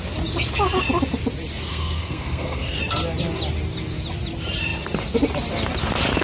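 Chickens clucking in short, repeated calls. Near the end comes a louder rough crackle, a spiny durian husk being prised apart by hand.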